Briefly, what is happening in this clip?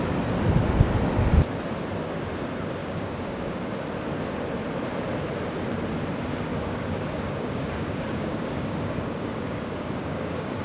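Ocean surf breaking in a steady wash of white water.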